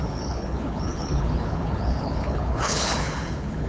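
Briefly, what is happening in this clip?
A person's breathing during yoga movement.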